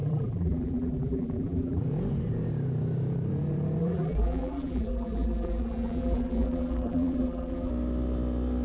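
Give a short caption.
Small sport motorcycle engine heard from a bike-mounted camera, revving up and down.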